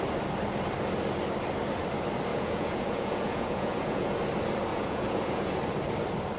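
Fishing boat's engine running steadily and loud, heard close from the hold, with water pouring into the fish tank.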